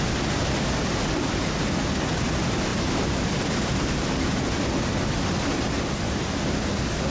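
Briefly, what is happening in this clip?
Steady rushing of river water below the Iowa River dam, mixed with a freight train of tank cars and covered hoppers rolling across the steel girder bridge overhead.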